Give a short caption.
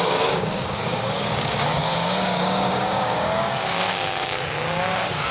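Several demolition derby cars' engines revving hard at once, their pitch rising and falling as they race.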